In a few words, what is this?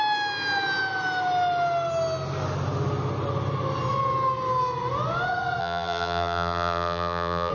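fire truck siren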